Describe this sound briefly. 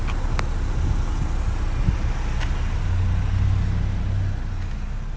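Rear door of a 2016 Chevrolet Equinox being opened by its outside handle.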